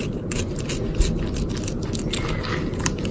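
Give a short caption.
Box cutter blade slicing through a rock bass's scales and skin, a run of small crunching, crackling clicks.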